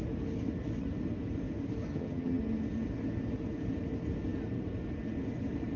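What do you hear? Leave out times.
Cabin noise of an Airbus A220-300 taxiing after landing: the steady hum of its Pratt & Whitney PW1500G geared turbofans at low thrust, with a thin steady whine above it.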